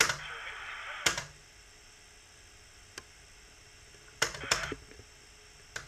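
Sharp single clicks: one just after the start, one about a second in, a faint one midway and a close pair near the end. Under the first second and a half runs the game broadcast's crowd noise, which then cuts off as the playback is paused.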